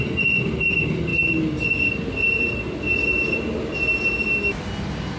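Two-car Transperth A-series electric train braking into the platform: a high wheel squeal comes in repeated short beats that stretch out as the train slows, then stops about four and a half seconds in, over the low rumble and falling motor hum of the train.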